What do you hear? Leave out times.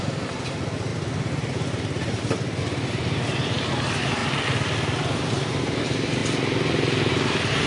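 A motor engine running steadily with a low hum, slowly growing louder.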